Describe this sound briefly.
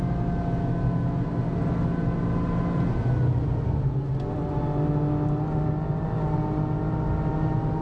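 Toyota GR Yaris's turbocharged 1.6-litre three-cylinder engine through an Aulitzky aftermarket exhaust, heard from inside the cabin while driven hard at speed.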